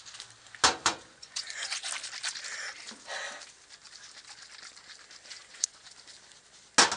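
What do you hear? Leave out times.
Handling noise: a few sharp knocks and clatters.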